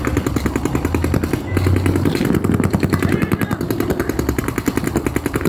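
Paintball markers firing in rapid, continuous streams, about ten or more shots a second.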